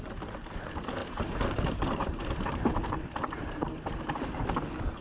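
Specialized Levo electric mountain bike riding down a rough dirt trail: a rumble of tyres on dirt with irregular knocks and rattles from the bike over bumps.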